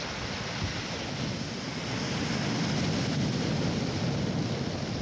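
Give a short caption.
Strong wind rushing over the microphone with waves breaking on the beach, swelling and easing several times.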